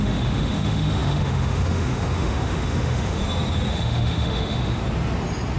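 Steady low rumble of city traffic with a faint high whine twice.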